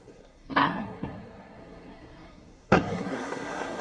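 Skateboard street trick: a sharp wooden clack about half a second in, a hard board landing about two and a half seconds in, then the skateboard's wheels rolling steadily over pavement.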